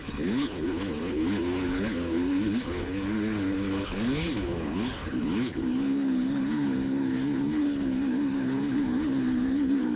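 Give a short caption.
KTM 300 XC two-stroke dirt bike engine being ridden, its revs rising and falling with the throttle.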